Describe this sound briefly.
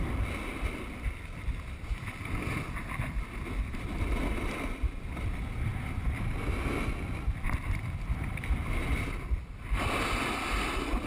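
Snowboard sliding and carving on firm, groomed snow: a scraping hiss that swells and fades with each turn, with wind rumbling on the chest-mounted camera's microphone.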